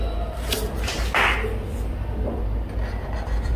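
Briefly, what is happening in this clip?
Black Sharpie marker drawing on paper along a ruler.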